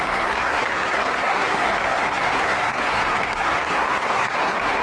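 Large arena crowd applauding steadily, a dense wash of thousands of hand claps with some cheering voices mixed in.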